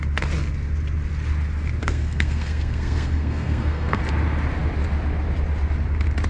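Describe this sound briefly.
Steady low rumble, with scattered rustles and snaps of leaves and stems as weeds are pulled up by hand.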